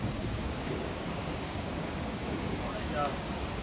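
A fast mountain river rushing steadily, with a brief faint voice about three seconds in.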